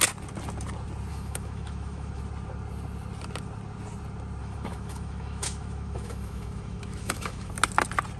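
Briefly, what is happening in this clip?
Clear plastic berry clamshells clicking as they are handled, opened and filled with blackberries: scattered sharp clicks over a steady low rumble.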